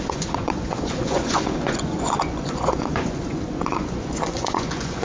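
Thin Bible pages being turned and leafed through, with irregular light crackles and clicks of paper.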